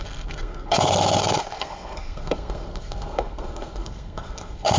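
Airsoft gun firing two short full-auto bursts of about half a second each, one about a second in and one near the end, with a few faint ticks between them.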